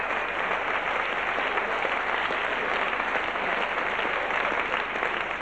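Theatre audience applauding steadily, the clapping fading near the end.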